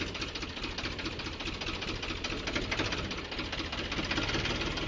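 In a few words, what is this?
tractor engine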